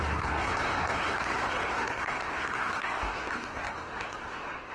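Crowd applauding, the clapping thinning out and dying away over a few seconds.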